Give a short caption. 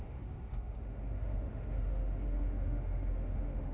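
The 300SD's 3.0-litre turbo-diesel inline-five running, heard from inside the cabin.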